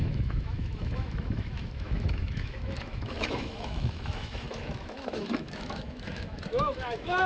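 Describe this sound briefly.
Wind buffeting an action camera's microphone over the rumble of mountain-bike tyres on a dirt singletrack, with scattered rattles and knocks from the bike over roots and bumps.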